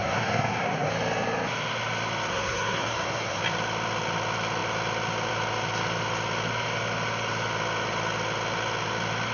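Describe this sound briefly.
Gehl Z27 compact excavator's diesel engine running steadily while the machine digs with its bucket.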